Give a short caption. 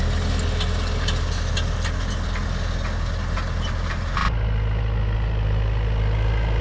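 Diesel farm tractor engines running steadily while pulling meadow harrows across grassland. The engine note changes abruptly a few times, and there are scattered clicks and rattles.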